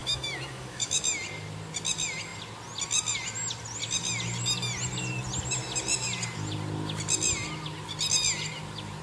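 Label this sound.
lapwing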